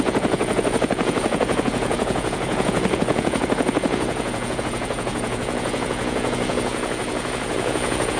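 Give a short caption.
Small motor spinning a two-blade toy helicopter rotor.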